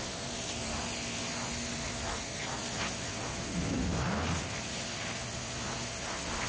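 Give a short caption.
Pressure washer spraying: a steady hiss of the high-pressure water jet, with the machine running underneath.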